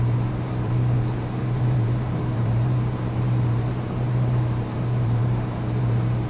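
Steady low hum over a constant background hiss, swelling and fading slightly about once a second.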